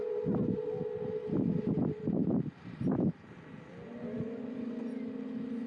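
Conch-shell trumpets (horagai) blowing long, steady held notes, a higher note early and a lower one from about three and a half seconds in. Several loud gusts of wind buffet the microphone between about a half and three seconds in.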